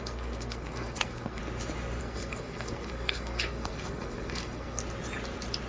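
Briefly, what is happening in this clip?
A greyhound eating soft canned dog food from a paper plate: scattered small wet clicks of licking and chewing. A low steady hum runs underneath.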